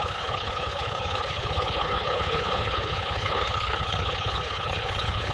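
Fiat tractor's diesel engine running steadily at low speed, a fast even chugging with no change in pace.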